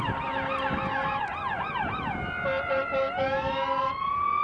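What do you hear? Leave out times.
Fire truck sirens on a convoy of responding fire apparatus.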